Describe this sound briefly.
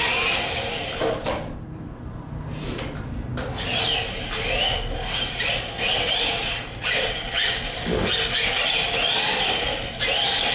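Electric motor of a 1/18-scale LaTrax RC car whining up and down in pitch as it speeds up and slows again and again, with its tyres rubbing on a hardwood floor.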